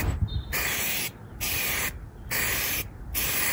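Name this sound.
spray can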